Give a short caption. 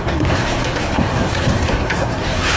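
Cardboard box sleeve and polystyrene foam packing being handled and slid apart.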